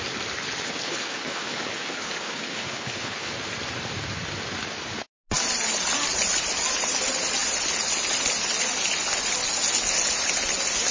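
Steady rain falling on trees and ground. It cuts out for a moment about five and a half seconds in, then resumes as a louder, heavier downpour with a strong hiss.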